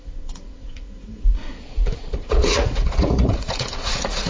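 Foil trading-card packs rustling and clicking against each other and the cardboard box as they are pulled out of an opened hobby box by hand; a few faint ticks at first, then busy handling from about one and a half seconds in.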